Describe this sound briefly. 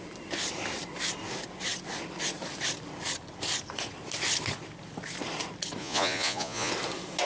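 Scattered knocks, thumps and clicks of freshly sawn boards and mill parts being handled.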